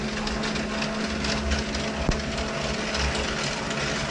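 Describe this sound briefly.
Electric curtain track motor humming steadily as the curtains draw open, with a few sharp clicks along the way.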